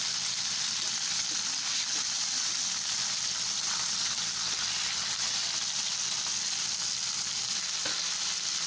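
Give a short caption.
Raw pork steak slices frying in hot oil in a pan: a steady, loud sizzle.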